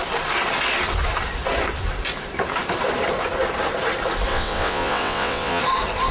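Garden ambience with birds calling, among them a pigeon cooing, over a steady high hiss.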